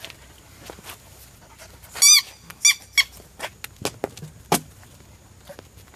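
Small squeaky toy ball squeaking three times, one longer squeak then two short ones, followed by two sharp knocks.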